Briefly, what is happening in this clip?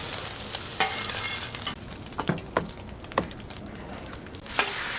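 Beaten egg sizzling on a hot flat-top griddle, with a few sharp clicks and scrapes of a metal spatula on the steel.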